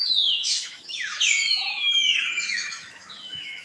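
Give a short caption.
High-pitched chirping calls, many short notes each falling in pitch, repeated over and over.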